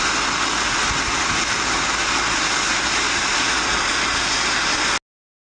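MAPP gas hand torch burning with its flame played on a padlock body, a steady hiss that cuts off abruptly a little after four and a half seconds in.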